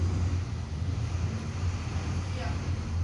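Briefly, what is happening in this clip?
Inside a moving Volkswagen 17-230 EOD city bus: the diesel engine runs under load with road and body noise.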